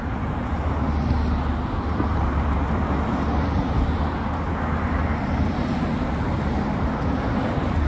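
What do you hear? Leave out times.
Road traffic noise from a street.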